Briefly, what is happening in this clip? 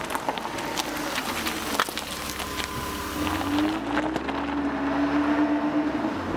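A vehicle engine running steadily.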